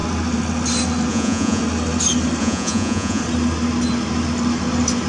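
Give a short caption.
Hyundai crawler excavator's diesel engine running steadily with a low hum while the machine works its arm and bucket. Short high-pitched ticks are scattered through the first two-thirds.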